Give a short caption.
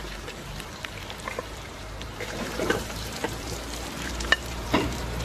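Lamb meat sizzling as it fries in a pan, with a utensil clicking and scraping against the pan as it is stirred.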